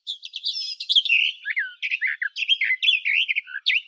Sound effects > Animals
A recording of a Garden Warbler. Edited using RX11.
recording, Garden, nature, Bird, warbler, birdsong, UK, field